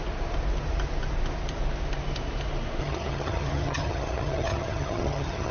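Light plastic clicks and taps of a TV's speaker box and rear housing being handled and pressed into place, with two sharper clicks about three and a half and five and a half seconds in, over a steady low hum.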